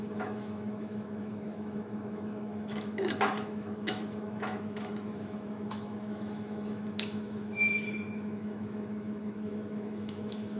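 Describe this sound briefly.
Scattered small clicks and knocks of plastic reagent bottles, caps and microcentrifuge tubes being handled on a lab bench.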